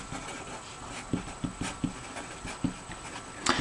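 Felt-tip marker writing on paper: faint, short scratching strokes, irregularly spaced.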